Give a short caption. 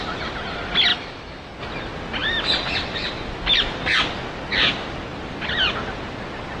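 Birds chirping and calling, many short high calls following one another and overlapping.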